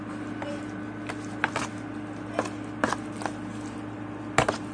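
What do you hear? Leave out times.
A spoon stirring thick baked beans with ground turkey in a disposable aluminium foil pan.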